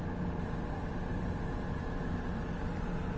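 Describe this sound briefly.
Light rail train running: a steady rumble of wheels on the rails under a constant electric hum.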